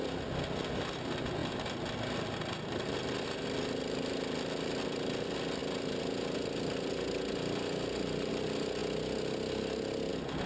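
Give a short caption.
Stoxkart engine racing at high revs, heard from inside the cockpit. Its pitch climbs steadily.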